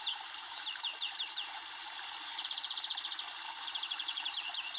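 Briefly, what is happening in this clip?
Shallow stream flowing and trickling over stones and around branches, a steady rushing hiss, with small birds chirping and trilling on and off throughout.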